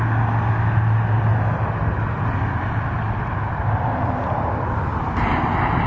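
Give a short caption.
Airbus A320 jet engines running as the airliner rolls along the runway.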